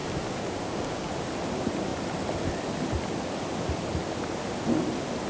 Parve, Neeruti, Valga maakond, Estonia - Soft rain drops over lake
A very faint rain was falling over the surface of the lake. The Zoom H4N Pro mic was held horizontally almost touching the water